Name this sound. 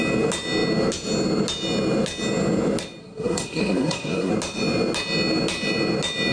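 hammer on anvil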